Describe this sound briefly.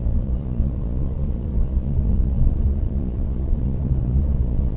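Mercedes-Benz W212 E-Class driving slowly, heard from inside the cabin: a steady low rumble of engine and tyre noise, with a faint tone that rises and falls with the car's speed.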